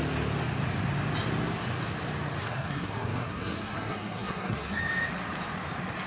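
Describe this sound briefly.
Passenger railcars rolling past at slow speed: a steady rumble of steel wheels on the rails.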